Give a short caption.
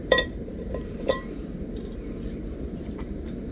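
Stanley metal cook pot clinking as it is handled on the gas stove: a handful of sharp metallic knocks with short ringing.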